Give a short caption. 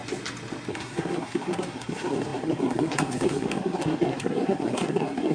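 Black & Decker thermal carafe drip coffee maker brewing: a steady, rough bubbling and sputtering from its water heater, with scattered crackles and pops.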